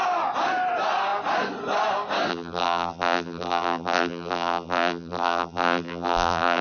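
Group of men chanting Sufi zikir loudly in a driving rhythm, the shouted phrases pulsing about twice a second.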